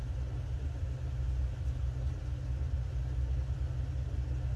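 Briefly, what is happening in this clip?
Birchwood 22 river cruiser's engine running steadily at cruising speed, a constant low rumble heard from inside the cabin.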